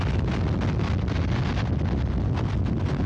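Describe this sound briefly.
Strong tornado wind rushing and buffeting the microphone, which is under a highway overpass as the tornado approaches.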